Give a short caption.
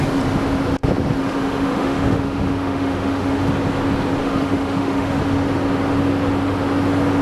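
Bus engine and road noise heard from inside the cabin: a steady drone with a held hum.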